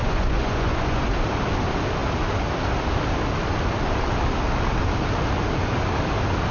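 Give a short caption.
Kamo River water flowing, a steady, even rushing with a strong low rumble underneath.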